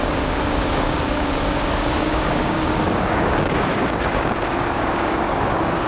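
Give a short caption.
Six-inch FPV quadcopter's motors and propellers whining in flight, recorded from the onboard camera, the pitch shifting slightly with throttle, over a steady rush of wind and prop wash on the microphone.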